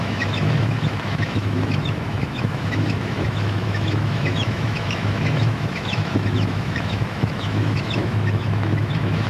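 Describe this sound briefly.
Experimental noise recording: a steady low hum under dense, irregular crackling and clicking.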